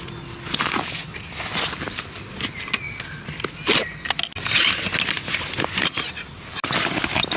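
Fabric rustling of a camouflage pouch with scrapes and sharp knocks as a nested cook kit of cups and stove parts is pulled out of it by hand. The loudest knocks come about halfway through.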